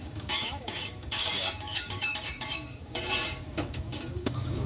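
Metal cookware being handled: scraping and clinking of metal utensils against a pan and steel plates in several short bursts, with a little frying sizzle left underneath.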